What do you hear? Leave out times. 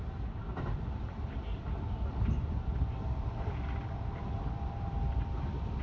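Keihan 3000-series electric train running at speed, heard from inside: a steady low rumble of wheels on rail with scattered clicks.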